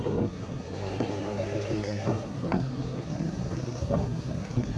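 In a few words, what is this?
motorcycle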